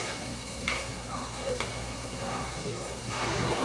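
Food sizzling, a steady hiss, with a louder rush of it near the end.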